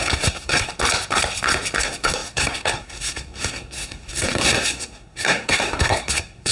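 A tarot deck being shuffled by hand: a quick run of soft card clicks and slaps as one half of the deck is worked through the other, in several spells with short pauses.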